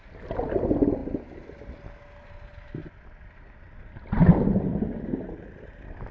Venice, Italy - Canal hidrophone recording
underwater vibrations of boat traffic and people walking